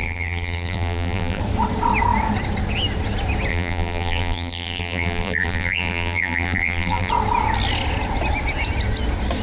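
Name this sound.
birds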